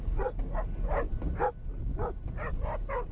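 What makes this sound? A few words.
dog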